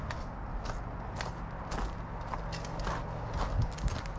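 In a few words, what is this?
footsteps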